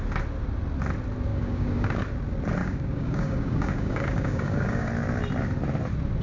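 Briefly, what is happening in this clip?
Yamaha RX-King 135 cc two-stroke single running through a stock-style aftermarket exhaust while riding in traffic.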